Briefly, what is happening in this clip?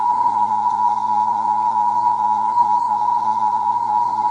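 Emergency Alert System broadcast through a television's speaker.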